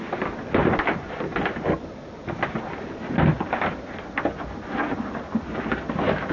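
Newspaper sheets rustling and crinkling as they are spread out and handled, with the crackle of a plastic sawdust bag, in scattered short bursts; a louder thump-like rustle comes about three seconds in.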